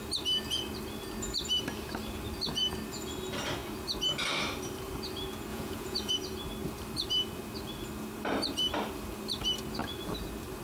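Goldfinch fledgling calling: short, high chirps repeated about once a second over a steady low hum, with a brief swish about four seconds in.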